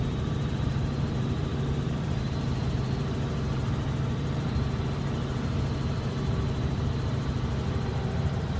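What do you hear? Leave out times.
Small helicopter's engine and rotors running steadily, heard from inside the cabin: an even, loud drone with a strong low hum.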